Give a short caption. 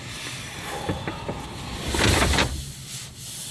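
Apple MacBook Pro box and its packaging being opened by hand.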